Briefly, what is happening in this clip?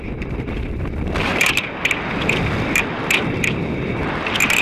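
Rush of air on a sounding rocket's onboard camera microphone during descent, broken by irregular sharp crackles and clatters from the fluttering, partly inflated drogue ballute, which failed to inflate fully and shredded.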